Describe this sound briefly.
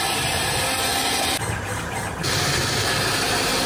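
Chencan M1325AG CNC router running, its spindle cutting grooves into a wooden panel with a steady machine whine and hiss.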